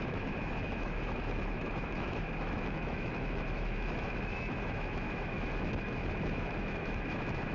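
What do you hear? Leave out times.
A vehicle's engine running steadily at cruising speed as it travels along a gravel road, with a thin, steady high whine over the rumble and road noise.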